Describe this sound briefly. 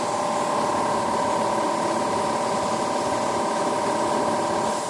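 Compressed-air paint spray gun hissing steadily as paint goes onto a car body, over a steady machine hum with a few unchanging tones.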